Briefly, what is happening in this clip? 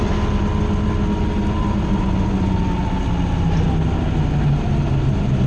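Strépy-Thieu boat lift machinery running.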